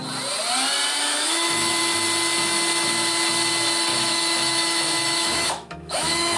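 Black+Decker BCD003C2K 18V cordless drill spinning up with a rising whine and running steadily as its bit bores into a wooden board. It stops about five and a half seconds in, then gives one short second burst.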